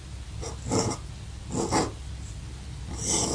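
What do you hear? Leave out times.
Pointed steel dip-pen nib scratching across paper in many short strokes with brief pauses between them, as cursive letters are written.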